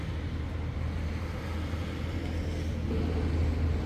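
Car engine idling with a steady low rumble, growing a little louder about three seconds in.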